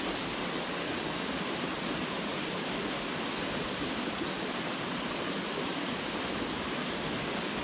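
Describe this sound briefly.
Mountain stream running over rocks: a steady, even sound of flowing water.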